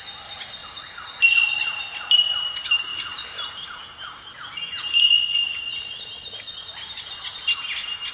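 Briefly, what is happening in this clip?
Bell Miners (bellbirds) calling in a colony: many ringing, bell-like 'tink' notes overlapping into a continuous windchime-like chorus, with quick falling notes mixed through it.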